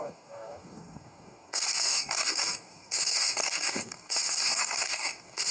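Full-auto bursts from a suppressed Uzi with a Liberty Torch suppressor. There are four rapid strings of shots, each about a second long, the first coming about one and a half seconds in. A faint voice comes just before them.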